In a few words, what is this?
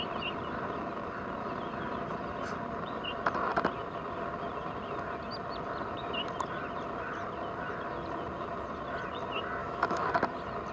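bird chirps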